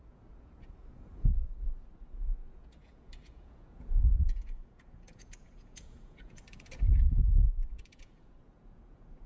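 Ratcheting torque wrench tightening the 19 mm stay bolt nuts on a Grundfos CR pump's motor stool: short runs of ratchet clicks, with three dull thumps from the wrench and pump, the loudest near the end.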